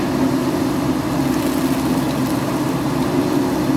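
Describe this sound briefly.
Diesel engine of a JCB backhoe loader running steadily under load at a constant pitch while the backhoe arm digs.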